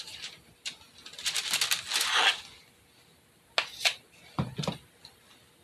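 Metal ice cream scoop scraping through a thick spackle mixture in a plastic bowl, a scraping for about a second. A few light clicks follow, then a dull knock as the plastic bowl is set down on the table.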